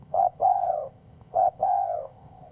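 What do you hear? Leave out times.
Spotted doves cooing loudly.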